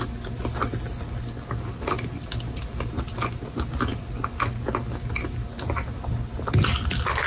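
Close-up chewing and mouth sounds of a person eating a bacon and egg sandwich on toast, with many small wet clicks. About six and a half seconds in comes a louder crunching bite into the sandwich.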